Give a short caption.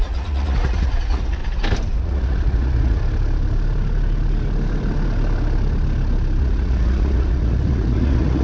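Piper Warrior PA-28-161's Lycoming O-320 four-cylinder engine on a primed cold start.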